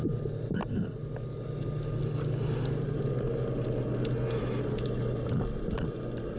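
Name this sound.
boat engine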